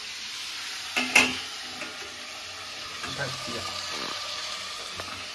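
Potato pieces frying in oil in a kadhai on a gas burner, a steady sizzle. About one and a half seconds in there is one sharp metal clank as a steel lid is handled and set over the pan to cover it.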